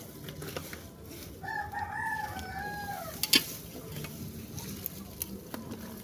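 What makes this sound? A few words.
rooster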